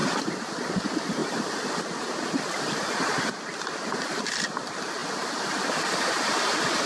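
River water splashing and sloshing around an African elephant's legs as it wades across the shallow river, over a steady rush of water.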